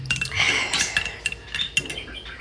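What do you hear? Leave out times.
Close-up eating sounds: chewing crackers and a metal spoon clinking in a ceramic mug of milk, many short clicks throughout, with a pet bird calling now and then.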